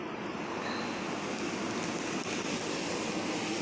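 Steady background rumble that swells slightly, with a couple of faint clicks.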